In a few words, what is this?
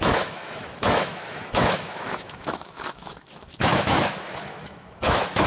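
rifle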